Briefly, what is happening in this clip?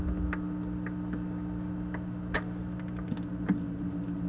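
Steady mains hum from the Viking Model 324 solid-state record player's amplifier and speaker, the buzz typical of players of this vintage.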